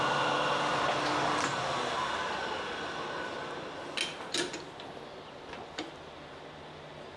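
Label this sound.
metal lathe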